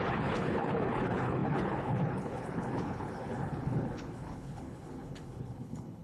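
Thunderstorm: a sudden crack of thunder that rolls on as a long rumble, fading steadily over several seconds, with rain falling.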